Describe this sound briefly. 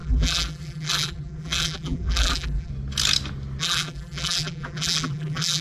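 Ratchet wrench clicking as the nuts on a bolt-on hydrofoil fin on a dinghy outboard's cavitation plate are tightened.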